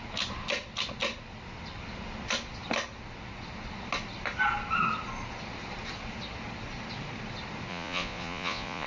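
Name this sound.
transmission gears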